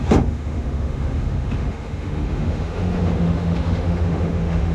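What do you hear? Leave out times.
Heavy diesel earthmoving machinery engine running steadily.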